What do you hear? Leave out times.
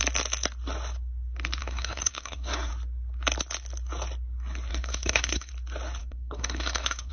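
Jelly slime with chunks of melamine-sponge 'peach flesh' being squeezed and pressed by hand, giving wet, crackly crunching in irregular bursts as the sponge pieces are crushed.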